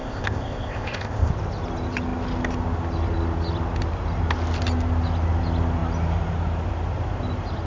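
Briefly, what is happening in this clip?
Hoofbeats of a horse cantering on grass and jumping a fence, faint under a steady low hum, with scattered sharp clicks and bird chirps.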